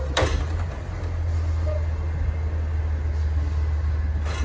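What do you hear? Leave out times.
Autocar ACX garbage truck's engine running steadily while the Curotto-Can's arm grabs and tips recycling carts, with repeated sharp clanks and bangs of carts and recyclables hitting the can.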